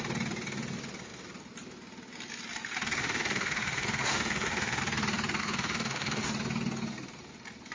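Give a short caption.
Industrial wood chipper running. First comes a steady machine drone from the chipper line.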